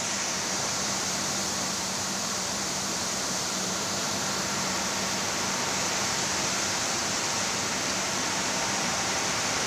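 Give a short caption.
Rice milling unit machinery running steadily: a continuous loud rushing noise with a faint low hum underneath.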